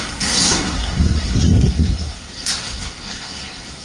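Hands handling loose potting soil in a cut-open milk carton close to the microphone: low soft thumps and rustles, loudest about one and a half seconds in, with one sharp click near the three-second mark.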